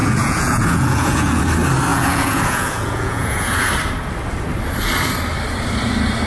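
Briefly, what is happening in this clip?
City street traffic: a motor vehicle passes.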